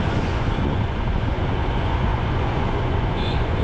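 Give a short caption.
Steady city traffic noise heard from a moving motorcycle: a continuous rumble of engines and road.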